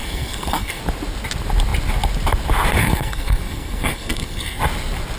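Scattered knocks and taps of the handheld camera being moved and bumped on the boat, the sharpest about three and a half seconds in.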